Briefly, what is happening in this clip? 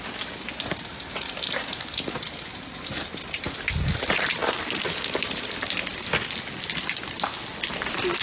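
Small mountain stream trickling and splashing over rocks, a steady hiss of running water with many small ticks and clicks throughout.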